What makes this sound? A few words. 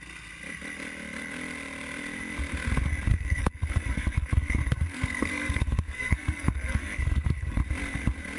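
dirt bike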